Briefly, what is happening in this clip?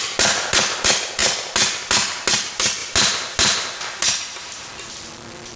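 Hand-cranked custom Gatling gun firing: a single shot.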